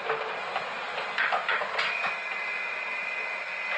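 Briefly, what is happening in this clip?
Flatbed offset lithographic proof press at work.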